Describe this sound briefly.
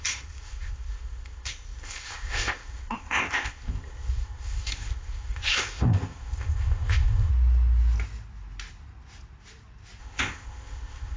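Hand tools clicking and knocking on a car's front hub nut as it is torqued up: a torque wrench and sockets being worked.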